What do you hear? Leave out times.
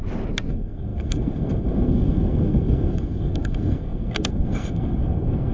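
Airflow buffeting the camera microphone on a tandem paraglider in flight: a loud, continuous wind rumble with scattered sharp clicks and taps throughout.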